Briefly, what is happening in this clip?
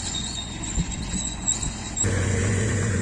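Tracked excavator working across the site: a low engine rumble with a few soft knocks.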